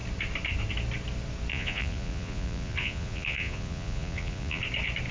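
Typing on a computer keyboard: several short bursts of keystrokes with pauses between, over a low steady hum.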